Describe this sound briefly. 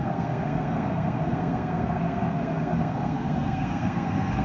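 Riello oil burner on a boiler running: a steady rumble from its blower and flame, with a faint steady tone on top.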